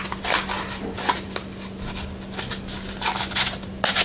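Empty cardboard toilet-paper tubes being squeezed in and pushed into one another: a string of short, dry cardboard scrapes and crinkles.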